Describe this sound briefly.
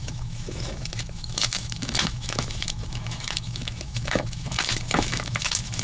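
Blocks of gym chalk being snapped and crushed by hand: irregular sharp cracks and dry crunching as the blocks break and the chunks crumble between the fingers, with a few louder snaps. A faint steady low hum runs underneath.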